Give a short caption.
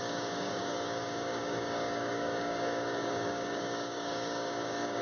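Stihl RE 109 electric pressure washer running steadily under load: a constant motor hum with the hiss of the high-pressure water jet as the lance sprays a car's wheel.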